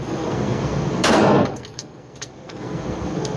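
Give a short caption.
Arex Delta L Gen 2 9mm pistol firing 124-grain rounds in an indoor range: about seven loud shots at uneven spacing, each with a short echo. A few faint small clicks fall between the later shots.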